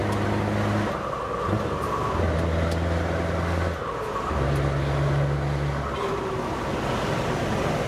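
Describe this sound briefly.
Scania 164L 580's V8 diesel with open exhaust pipes, heard from the cab, pulling through the gears. The low engine note breaks off briefly several times and comes back at a new pitch at each change.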